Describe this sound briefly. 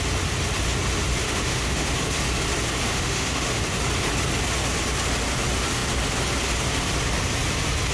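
Pouring rain beating on a truck's windshield and cab, heard from inside the cab as a steady dense hiss, over the low rumble of the truck's engine and tyres on the wet road.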